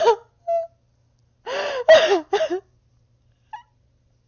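A woman's wordless sobbing and gasping: two short sobbing gasps, a longer wailing sob about one and a half seconds in that falls in pitch, and a breathy gasp near the end.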